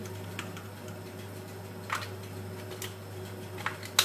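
A few faint, sharp clicks as a small plastic spice jar is handled while cumin is sprinkled into a bowl, the sharpest near the end, over a steady low hum.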